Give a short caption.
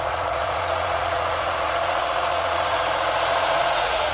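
Fiat 480 tractor's diesel engine running steadily.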